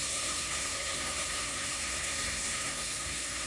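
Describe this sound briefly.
Beef broth poured into a hot butter-and-flour roux, sizzling and hissing as it hits the pan.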